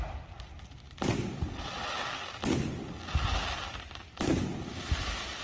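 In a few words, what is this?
fireworks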